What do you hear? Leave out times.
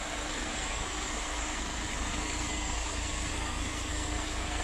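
Mercedes Actros diesel truck engine idling with a steady low rumble.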